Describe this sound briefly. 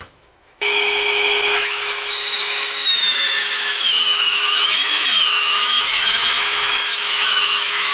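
A couple of light knocks.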